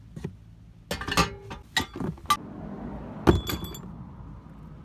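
A broken steel track bar from a Ford F-250 being laid in a car trunk, knocking and clinking against tools and a box several times. About three and a half seconds in comes a louder metallic clank that rings briefly.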